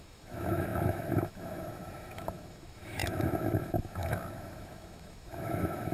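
Muffled underwater water noise picked up through a GoPro's waterproof housing, swelling and fading about every two and a half seconds, with a few short sharp clicks.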